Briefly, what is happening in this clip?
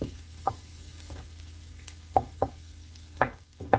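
A chef's knife slicing through king oyster mushroom and bamboo shoot on a wooden cutting board.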